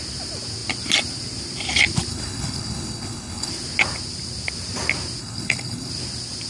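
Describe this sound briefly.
Crickets trilling steadily, with a handful of short, light clicks and taps from a toy tractor's plastic wheel and axle rod being handled and pushed together.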